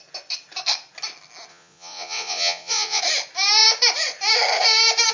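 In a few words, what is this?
toddler laughter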